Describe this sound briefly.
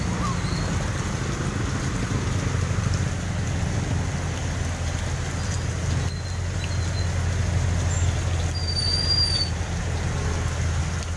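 Heavy rain pouring onto a wet road as cars and motorcycles pass, engines running and tyres hissing through standing water.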